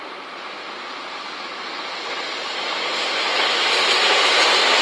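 Three-car JR West 227 series electric train passing at speed without stopping. Its wheel-on-rail noise and hiss grow steadily louder as it approaches and draws alongside, loudest from about three and a half seconds in.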